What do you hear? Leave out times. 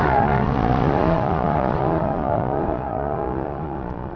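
Mercedes SLS AMG Black Series's 6.2-litre V8 revving up and down through a drift.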